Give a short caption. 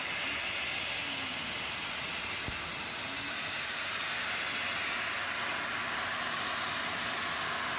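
Fiber laser cutting machine cutting aluminium sheet: a loud, steady hiss of assist gas jetting from the cutting nozzle.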